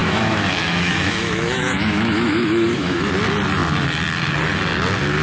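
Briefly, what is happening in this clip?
Several motocross bikes racing, their engines revving up and falling back over and over in overlapping pitches.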